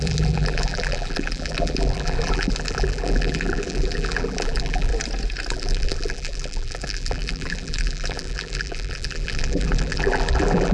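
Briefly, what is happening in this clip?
Underwater sound from a submerged action camera: a muffled wash of moving water with constant fine crackling and clicking.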